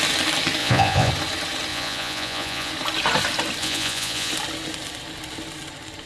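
Spice paste sizzling in a hot wok as water is poured in, the sizzle fading steadily as the water cools the pan. A knock about a second in.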